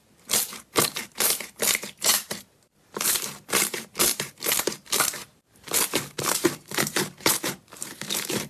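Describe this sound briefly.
Hands squishing and kneading slime.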